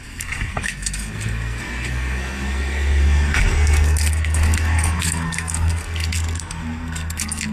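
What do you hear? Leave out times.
A bunch of keys jangling and clinking in a hand, throughout.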